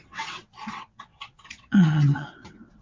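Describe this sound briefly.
Small craft scissors snipping through stamped cardstock in a few short, sharp cuts.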